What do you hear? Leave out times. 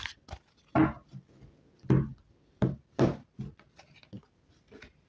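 A tarot deck being handled: irregular clicks and taps of cards being shuffled and dealt onto a cloth-covered table.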